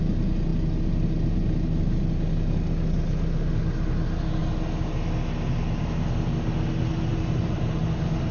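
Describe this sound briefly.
A heavy diesel engine running steadily.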